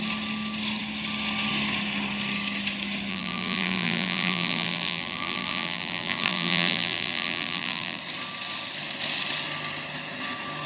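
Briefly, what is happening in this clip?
John Deere 333G compact track loader's diesel engine and MH60C mulching head running steadily while mulching brush.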